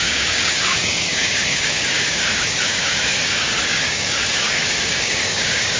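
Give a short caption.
Mountain stream rushing over rock ledges and small cascades, a steady rushing of water.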